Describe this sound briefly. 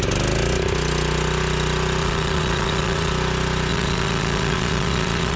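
Portable generator's Honda engine catching on a recoil pull-start.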